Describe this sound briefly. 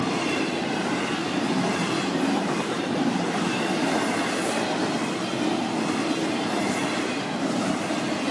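Double-stack intermodal freight cars rolling past: steady noise of steel wheels running on the rails.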